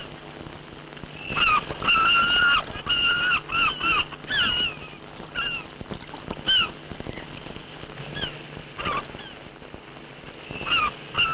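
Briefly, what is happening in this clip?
Seabirds calling: short, hooked calls repeated in bursts of several, over the low steady hum of a boat's engine.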